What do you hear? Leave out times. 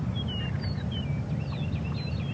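Songbirds chirping and giving short whistled notes over a steady low rumble, which is the loudest sound throughout.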